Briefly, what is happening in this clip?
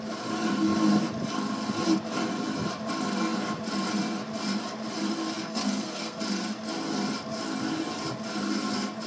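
Wood lathe running while a hand-held turning tool cuts into a spinning wooden blank. A steady motor hum sits under the rough scraping of the cutting edge on the wood, which breaks off briefly many times.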